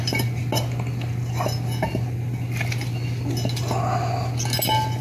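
Light metal clinks and taps as a wheel hub and its lug studs are handled, with a few sharper clanks near the end. A steady low hum runs underneath.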